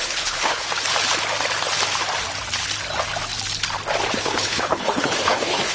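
Shallow lake water splashing and sloshing as hands are scrubbed in it and a dog wades through the water beside them.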